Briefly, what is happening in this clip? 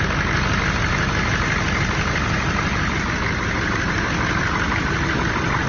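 GM 6.5 L turbo-diesel V8 running steadily at idle, heard close up in the open engine bay, with its belt-driven accessories turning.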